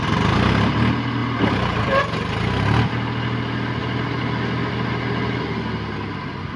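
Mahindra tractor's diesel engine running hard as the tractor pulls through deep mud. It is loudest over the first three seconds, then settles to a steadier, slowly easing note.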